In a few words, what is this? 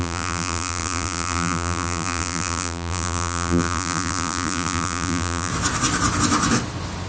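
paintbrush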